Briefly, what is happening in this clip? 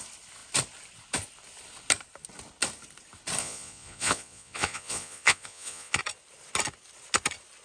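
Long-handled hoe chopping into soil.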